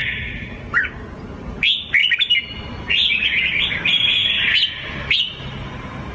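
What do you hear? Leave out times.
Red-whiskered bulbul singing.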